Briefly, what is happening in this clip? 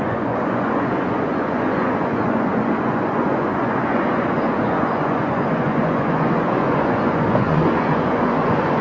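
Steady wash of city traffic noise, growing slightly louder.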